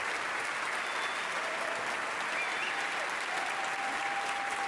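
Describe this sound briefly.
Sustained audience applause, easing off a little as it goes on.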